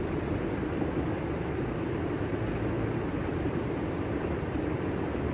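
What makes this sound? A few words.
stream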